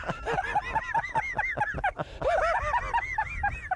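Men laughing hard: two long runs of rapid, high-pitched "ha-ha-ha" pulses, about seven a second, with a short break about two seconds in.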